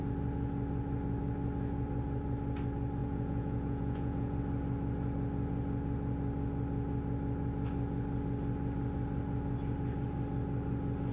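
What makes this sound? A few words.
bus engine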